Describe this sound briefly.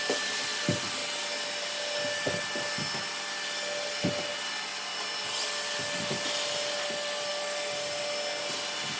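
Several robot vacuums running at once on a hardwood floor: a steady whirring hiss with a held motor whine. About five sharp knocks and clatters cut through it along the way.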